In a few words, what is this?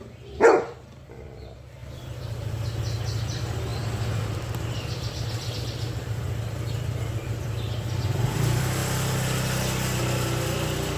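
dog, motor scooter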